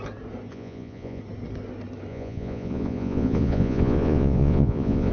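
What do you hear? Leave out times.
Mountain bike riding down a dirt trail.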